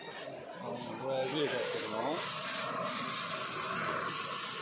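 A man speaking briefly, then a steady hiss that sets in about one and a half seconds in and runs on, dipping briefly twice.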